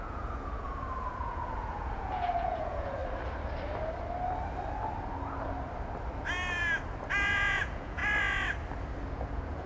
South Bank, London - Birds Crowing and Cawing
Birds and the drone of the city.
London, UK